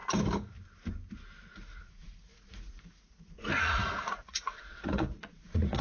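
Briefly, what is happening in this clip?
Irregular clunks, taps and scrapes of hands and pliers working on PVC sink drain pipes and their plastic slip nuts, with short bursts of rubbing noise.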